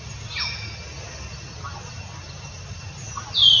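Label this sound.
animal call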